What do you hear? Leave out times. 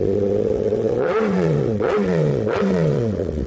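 Motorcycle engine revved again and again, each rev swooping up and falling back in pitch.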